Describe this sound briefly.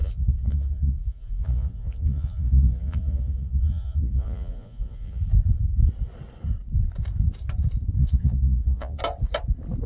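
Low, gusting rumble of wind on the microphone, with scattered soft pats and clicks as flatbread dough is slapped between the hands and a metal spatula scrapes through charcoal in an iron saj griddle.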